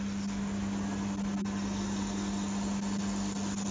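High-voltage corona hiss from an ion lifter powered through a neon sign transformer and Cockcroft multiplier. The hiss comes on suddenly at the start and stays steady over a low hum.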